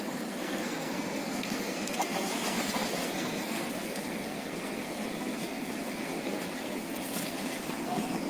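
Steady rush of a monsoon-swollen river, with a few faint clicks.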